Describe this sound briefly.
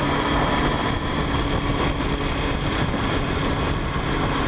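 Sport motorcycle cruising at steady speed, its engine note held steady under heavy wind rush on the bike-mounted camera's microphone.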